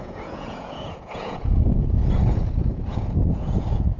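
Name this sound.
wind noise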